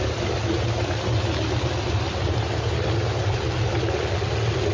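Water jets of a ground-level splash fountain spraying up through metal grates and splattering onto granite paving and wet leather boots: a steady rushing splash over a steady low hum.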